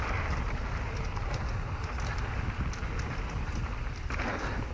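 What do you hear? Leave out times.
Wind buffeting the microphone over a steady rushing noise, with a heavy low rumble that rises and falls throughout.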